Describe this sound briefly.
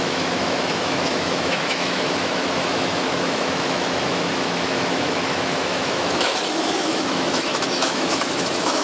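International Baler TR12-T100 two-ram hydraulic baler running with a loud, steady drone and hum.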